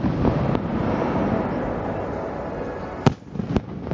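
Aerial fireworks display: a steady low rumble, then two sharp bangs of shells bursting about half a second apart near the end, the first the louder.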